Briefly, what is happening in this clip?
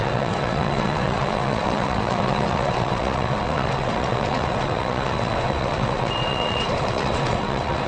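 Walt Disney World monorail running along its beam, heard inside the front cab: a steady rumble with a low motor hum and a thin high whine.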